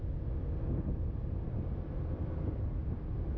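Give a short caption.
Wind buffeting the microphone of a camera mounted outside on a Chevrolet Colorado ZR2 Bison, over the steady low rumble of the truck driving slowly across soft beach sand.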